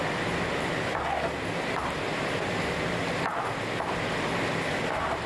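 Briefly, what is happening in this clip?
Knife cutting tomatoes into large cubes on a wooden cutting board: a handful of irregular knocks of the blade against the board over a steady hiss.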